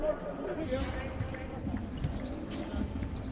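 Low-level basketball game sound: a ball being dribbled on a hardwood court, with faint voices around it. The sound changes abruptly about half a second in.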